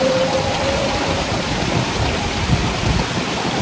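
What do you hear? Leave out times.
Thousands of hybrid magur catfish crowding at the surface of a tank as feed is scattered among them, their thrashing making a steady splashing hiss of water. An occasional low thump stands out.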